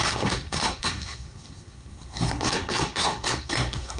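A tarot deck being shuffled by hand: quick papery clicks and flicks of cards, in two bursts with a short pause between.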